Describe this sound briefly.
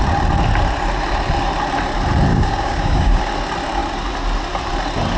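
Steady riding noise from a handlebar-mounted camera on a bicycle.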